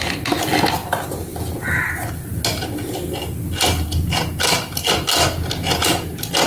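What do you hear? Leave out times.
Light plastic clicks and knocks as a 1/14-scale plastic RC police car is handled and turned over in the hands.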